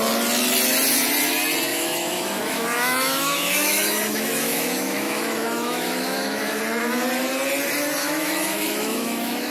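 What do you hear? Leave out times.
Superbike racing motorcycles accelerating hard out of a tight corner one after another, several engines heard at once. Each engine note rises in pitch and drops back at every gear change, over and over.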